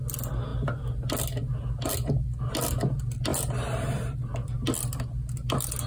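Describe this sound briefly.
Ratcheting bit extender on a Leatherman Curl multitool clicking as a screw is driven into a wooden board by hand.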